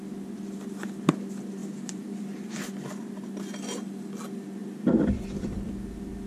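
Handling of a leather knife sheath and a steel bowie blade: small clicks and rustles, a sharp click about a second in, and a louder knock and rustle about four and a half seconds in, over a steady low hum.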